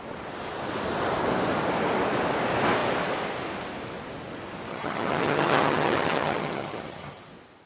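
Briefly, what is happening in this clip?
Ocean surf washing onto a beach: three slow swells of wave noise, each rising and falling away.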